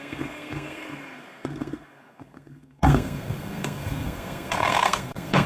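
Electric hand mixer running, its wire beaters working through stiff meringue in a glass bowl, starting suddenly about two and a half seconds in after a faint stretch, with a couple of short louder knocks and scrapes near the end.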